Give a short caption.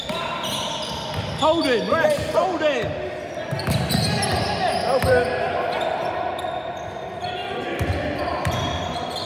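Basketball game on a wooden sports-hall court: a ball bouncing, trainers squeaking on the floor and players calling out, all echoing in the hall.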